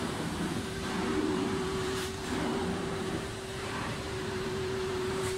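Carpet-cleaning extractor's vacuum running steadily through the hose and floor wand: a rushing suction hiss with a steady humming tone.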